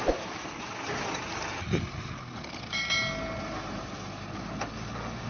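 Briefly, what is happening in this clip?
Diesel engine of a rock-laden tipper lorry running as the lorry moves and manoeuvres over dirt.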